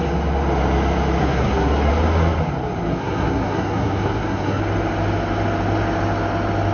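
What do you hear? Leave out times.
A 2007 Bobcat T250 compact track loader's diesel engine running steadily as the machine moves on its rubber tracks.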